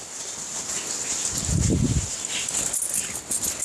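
Crisp rustling and crackling of a folded cotton blouse-fabric piece and its packing being handled and unfolded. A brief low sound about halfway through is the loudest moment.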